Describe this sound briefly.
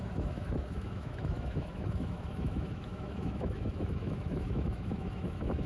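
A Yamaha golf cart riding along a gravel cart path.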